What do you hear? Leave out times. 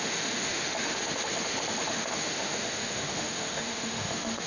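Waterfall splashing down a rock face: a steady rushing hiss of falling water.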